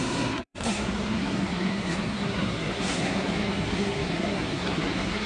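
Corvette V8 idling steadily through a Borla exhaust with its resonators deleted, a low, even exhaust note. The sound drops out completely for a moment a little under half a second in.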